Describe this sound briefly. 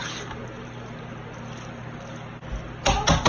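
A utensil folding and stirring cheesy elbow macaroni in a baking pan, scraping and clinking against the pan now and then.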